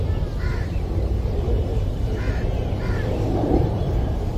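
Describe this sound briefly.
Crows cawing repeatedly in short, harsh calls, over a steady low rumble of background noise.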